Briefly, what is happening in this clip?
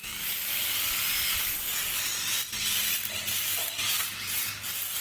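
Small electric RC drift cars driving and sliding: the motors and geared drivetrains whine and chatter, rising and falling in pitch with the throttle, over a hiss from the hard drift tyres sliding on the floor, with a few sharp clicks.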